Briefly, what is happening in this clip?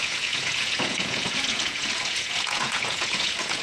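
A block of butter melting and sizzling in a hot frying pan, a steady crackling hiss with scattered sharp pops.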